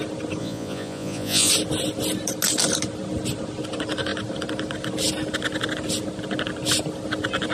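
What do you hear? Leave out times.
Graphite pencil drawing on paper: faint, quick scratching strokes.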